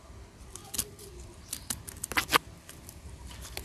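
A small knife snipping through plastic binding tape wrapped around a trunk: a few sharp snaps, with a quick cluster about two and a half seconds in the loudest.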